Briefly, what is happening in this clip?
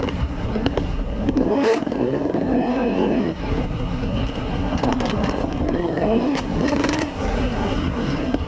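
2003 KTM 250 SX two-stroke single-cylinder motocross engine, revved up and let fall again and again, its pitch climbing and dropping with each throttle and gear change.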